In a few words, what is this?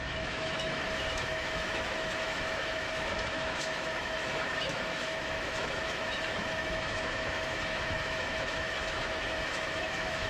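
walnut huller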